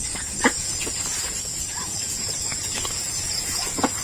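Steady high-pitched insect drone, with a few faint short ticks about half a second in and again near the end.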